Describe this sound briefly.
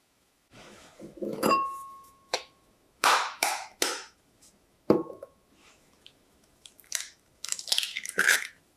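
Eggs being separated by hand: a series of sharp eggshell cracks and taps, light clinks of a plastic egg separator and cup, with quiet gaps between. One or two of the knocks ring briefly.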